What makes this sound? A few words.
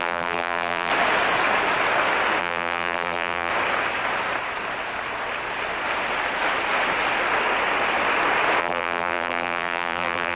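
applause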